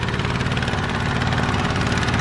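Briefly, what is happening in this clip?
Single-cylinder diesel engine of a two-wheel walking tractor running steadily under load as it hauls a loaded trailer through mud.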